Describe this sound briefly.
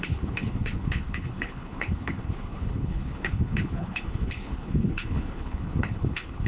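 Plastic spoon clicking and scraping against a plate while scooping up fried rice.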